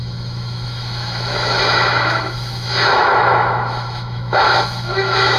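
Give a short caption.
Steady low electrical hum with several soft breathy hissing swells.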